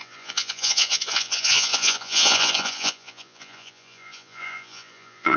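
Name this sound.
card pack wrapper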